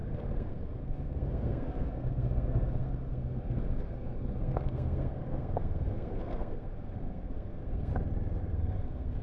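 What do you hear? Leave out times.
Kawasaki Versys 650 parallel-twin engine running steadily while riding a dirt road, its note shifting up and down a little with the throttle, heard from an on-board camera with wind rushing over the microphone. A few brief sharp knocks come through from the rough ride.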